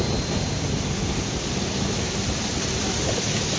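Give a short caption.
Heavy rain rushing steadily over a continuous deep rumble from a slowly moving train.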